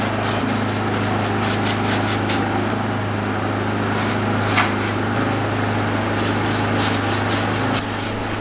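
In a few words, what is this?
motor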